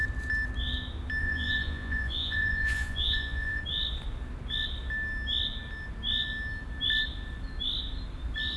Cetatuia Park, Klausenburg, Rumänien - Cluj, Fortress Hill project, radio transmission, morse code
At the monument of Cetatuia. A recording of a soundwalk with three radio receivers of the project radio transmission on frequency FM 105. The sound of a morse code with the in five languages coded and repeated message: "the war is over"
Soundmap Fortress Hill//: Cetatuia - topographic field recordings, sound art installations and social ambiences
Cluj-Napoca, Romania, 29 May 2014, 16:10